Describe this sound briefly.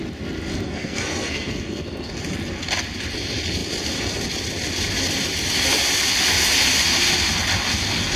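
Fiat Punto rally car driving on a wet stage, its engine running under a steady hiss of tyres through standing water.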